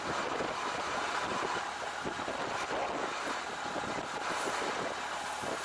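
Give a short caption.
Kubota combine harvester running steadily, with straw rustling and scattered crackles as jammed rice straw is pulled by hand from its clogged rear straw cutter.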